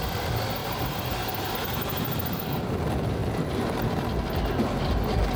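Onboard sound of a radio-controlled car driving over asphalt: a steady, rough rumble of its motor and tyres, heaviest in the low end.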